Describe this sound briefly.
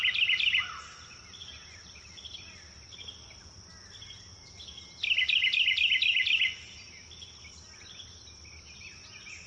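Outdoor nature ambience: a steady high-pitched insect-like drone.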